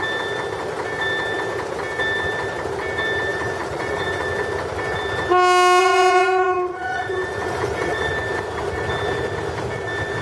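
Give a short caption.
SU42 diesel locomotive hauling a passenger train approaches and passes close by.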